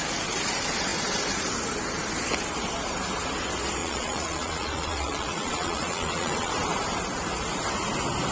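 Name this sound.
street ambience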